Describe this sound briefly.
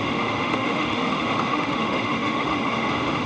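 Dune buggy engine running steadily while the buggy drives along a dirt road.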